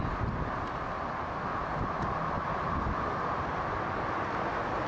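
Metro-North M2 electric multiple-unit train approaching along the track, a steady rumble and hum with no sudden changes.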